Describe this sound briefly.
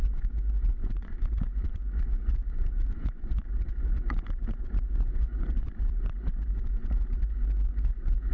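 Car driving steadily along a road: continuous engine and tyre noise with a strong deep rumble, the level holding even throughout.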